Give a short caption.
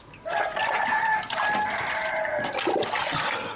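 Hands scrubbing and splashing in a bucket of water.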